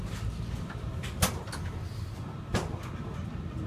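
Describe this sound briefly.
Two-axle Gotha T57 tram pulling away and running on its rails, heard inside the driver's cab.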